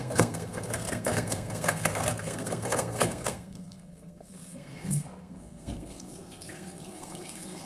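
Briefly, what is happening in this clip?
LG front-loading washing machine tumbling wet towels with its door open: motor hum, with water and cloth sloshing and slapping in the drum.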